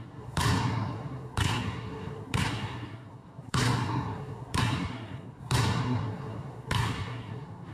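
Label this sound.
basketball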